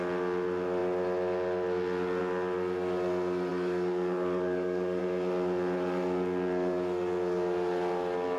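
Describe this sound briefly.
Ducted-fan VTOL flying platform's engines running steadily at hover power: a loud, constant drone whose pitch barely changes.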